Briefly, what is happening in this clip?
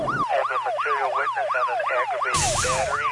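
Emergency-vehicle siren in a fast repeating sweep.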